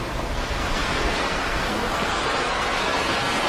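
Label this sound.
ocean surf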